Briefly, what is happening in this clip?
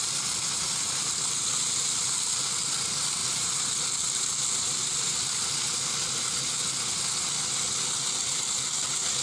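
Small petrol engine of a walk-behind power trowel ('concrete helicopter') running steadily as it finishes a fresh concrete slab.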